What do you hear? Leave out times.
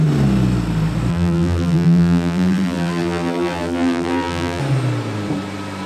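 Turbocharged 2.0 TSI four-cylinder of a big-turbo VW GTI running as the car rolls on a chassis dyno at low speed.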